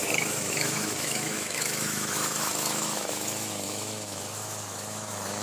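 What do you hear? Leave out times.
Freshly tuned-up Briggs & Stratton 675EX single-cylinder mower engine running steadily under load while cutting grass.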